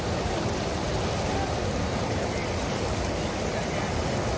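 The Ganges flowing fast past a ghat's steel railings and steps: a steady, loud babbling rush of water splashing against them.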